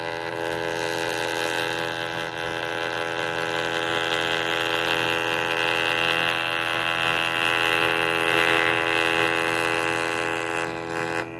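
Mini pocket wireless thermal printer running as it prints, feeding paper out with a steady whining hum that stops suddenly near the end.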